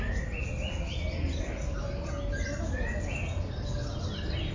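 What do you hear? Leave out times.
Many caged kolibri ninja sunbirds singing at once: quick high chirps and trills overlapping without pause, over a faint steady low hum.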